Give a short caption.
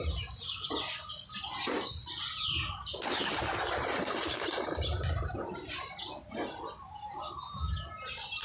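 A flock of pigeons flapping their wings as they are released from the loft.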